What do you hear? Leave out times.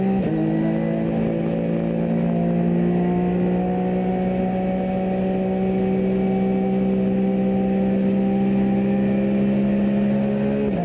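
Porsche 911 GT3 Cup race car's flat-six engine at full throttle, heard from inside the cockpit.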